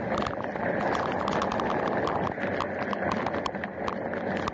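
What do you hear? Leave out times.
Heavy rain pelting a 360 camera: a steady rushing hiss with dense, irregular sharp taps of drops striking the camera.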